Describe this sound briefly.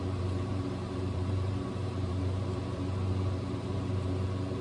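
Steady machinery hum made of several pitched tones, strongest low down and pulsing slightly.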